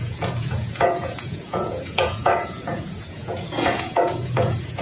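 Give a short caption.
Chopped garlic and onion sizzling in oil in a nonstick frying pan, with a wooden spoon stirring and scraping them around the pan in many short strokes.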